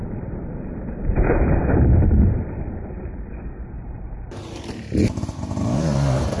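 Dirt bike engine running as the bike drops off a ledge, louder for about a second around one and a half seconds in. After an abrupt change in the sound about four and a half seconds in, the engine rises and falls in pitch, with a few sharp knocks.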